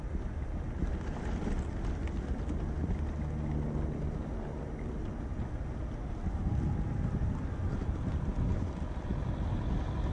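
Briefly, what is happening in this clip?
Steady wind rushing over the microphone while riding on an electric wheelchair bike attachment, over a low rumble from the moving handbike.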